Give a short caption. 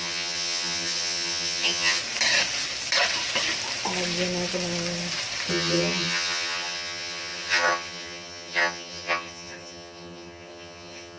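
Vegetables sizzling in oil in a metal wok while a metal ladle stirs them, with sharp clinks of the ladle against the pan.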